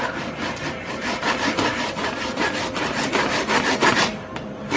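A knife scraping raw fish flesh against a plastic cutting board in quick repeated strokes, several a second, pausing briefly near the end.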